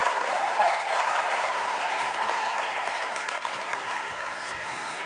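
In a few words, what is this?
applause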